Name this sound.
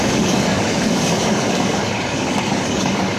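train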